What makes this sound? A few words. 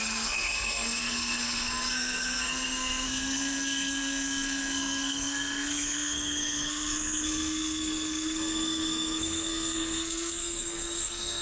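ducted fan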